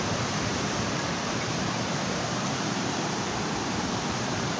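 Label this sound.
creek water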